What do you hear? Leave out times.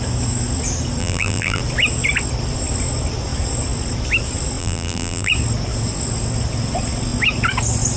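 Bulbul calls.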